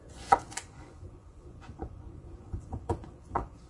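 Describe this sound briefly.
Kitchen knife slicing a cucumber on a wooden cutting board.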